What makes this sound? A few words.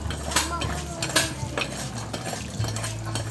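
hand tool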